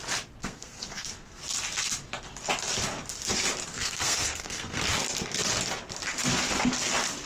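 Large sheets of art-print paper rustling and crinkling as they are lifted off a stack and turned over, in a run of short irregular bursts.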